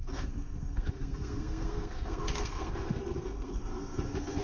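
Small 12-volt water pump switching on about half a second in and running with a steady hum, pushing water through a battery pack's cooling pipes. Air still in the lines makes the pump struggle.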